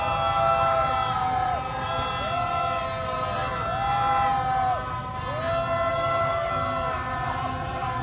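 Many plastic fan horns blown at once in a crowd: overlapping long toots, each about a second long, that rise, hold and sag in pitch, one after another. Beneath them is a steady din of crowd and motorbike engines.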